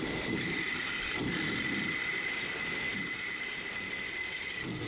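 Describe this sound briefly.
Cordless reciprocating saw cutting through a boat's metal compression post.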